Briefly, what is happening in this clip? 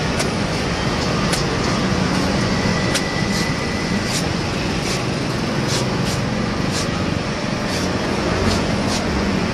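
Steady street traffic noise, with sharp knocks of a machete chopping into green coconut husks.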